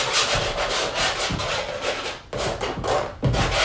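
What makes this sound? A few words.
canvas rubbing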